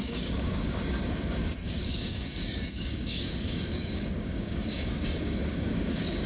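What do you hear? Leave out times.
Freight cars of a CSX manifest train rolling past at speed, a steady heavy rumble of wheels on rail.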